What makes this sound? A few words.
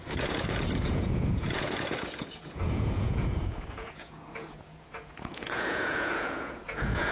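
model engine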